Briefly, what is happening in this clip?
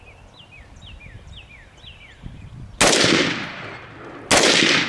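Three rifle shots from a Smith & Wesson M&P 15 AR-15, each with a long echo tail.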